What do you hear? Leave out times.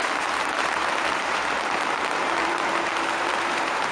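Steady rain pattering on foliage and the ground, a dense, even crackle of many small drops.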